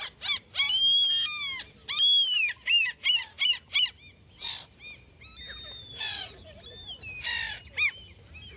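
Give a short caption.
A flock of black-headed gulls calling.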